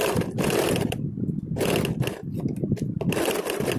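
Janome electric sewing machine stitching in several short runs, starting and stopping a few times.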